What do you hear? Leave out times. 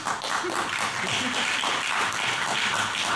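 Audience applause.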